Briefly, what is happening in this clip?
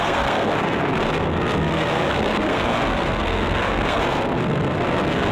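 Wind buffeting the microphone of a camera carried on a moving electric bicycle.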